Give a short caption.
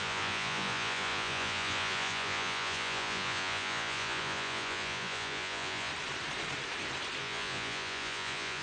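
HO-scale model trains running on the layout: a steady rushing hiss of small wheels on the track and the locomotives' electric motors.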